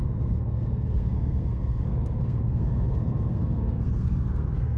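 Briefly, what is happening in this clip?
A car driving along a road, heard from inside the cabin: a steady low rumble of tyre and engine noise.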